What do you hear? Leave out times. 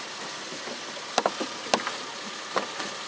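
Scattered sharp clicks and knocks of a plastic headlight assembly being worked loose by hand from a 2005–2008 Chevrolet Uplander's front end, over a steady hum.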